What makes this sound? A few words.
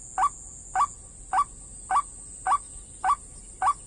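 bird call lure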